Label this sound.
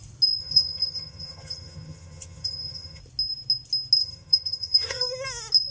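goat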